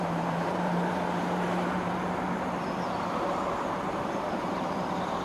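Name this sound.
tram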